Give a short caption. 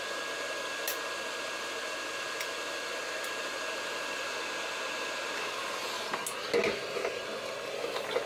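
Steady rushing air of an SMD rework station's hot air gun.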